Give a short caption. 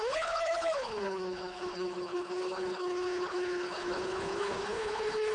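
ZMR250 quadcopter's brushless motors and propellers whining steadily, heard from a camera on the quad.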